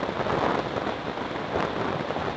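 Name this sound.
wind noise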